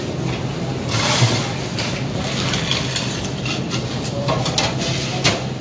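Rustling and light clattering of objects being handled, with a sharp click about five and a half seconds in, over a faint steady hum.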